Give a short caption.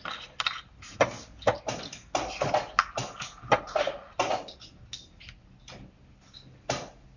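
Draughts pieces clicking and clattering on a board as a capture is played at blitz speed: a piece tapped across several squares and the taken pieces picked up, in quick irregular taps.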